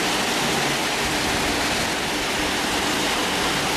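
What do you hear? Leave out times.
Heavy rain pouring down in a steady, unbroken rush.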